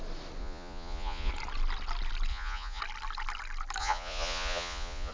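Water poured from a bottle into a metal camp cooking pot, a steady trickle lasting a couple of seconds in the middle.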